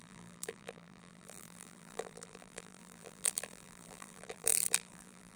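Scattered light clicks and knocks of gloved hands handling an antifreeze hose and parts around a throttle body, loudest in a short cluster about four and a half seconds in, over a steady low hum.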